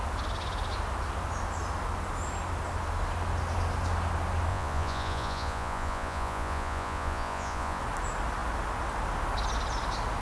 Asker, Norway, forest and subway